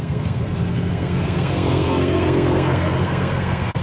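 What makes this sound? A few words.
engine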